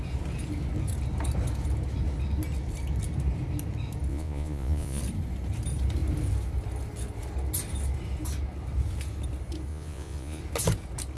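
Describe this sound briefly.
Running noise inside a CrossCountry High Speed Train (InterCity 125) coach on the move: a steady low rumble of wheels on rail.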